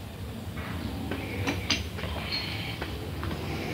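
A metal slotted skimmer ladle clinking and scraping against the inside of a large aluminium cauldron as it moves steaming stew: a few light, separate clicks and clinks, one ringing briefly about two seconds in.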